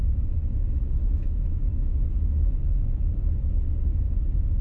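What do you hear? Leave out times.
Car driving on an unpaved road, heard from inside the cabin: a steady low rumble of road and vehicle noise.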